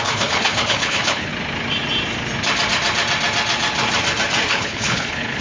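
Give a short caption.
Heavy diesel machinery running with a fast, even clatter.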